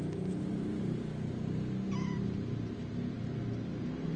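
A young kitten, about five weeks old, gives one short high mew about halfway through, over a steady low hum.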